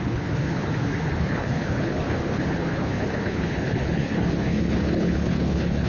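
Passing motor-vehicle traffic: a steady road noise, with a vehicle engine's low hum growing louder about four seconds in.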